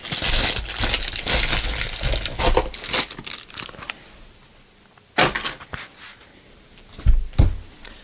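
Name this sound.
shrink wrap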